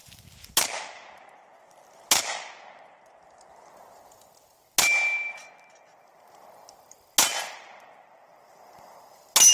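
Five handgun shots, spaced roughly two seconds apart, each followed by a short echo. Steel plate targets ring after two of the shots, the middle one and the last.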